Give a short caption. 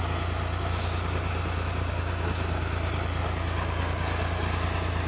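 Tractor's diesel engine idling steadily with an even low hum.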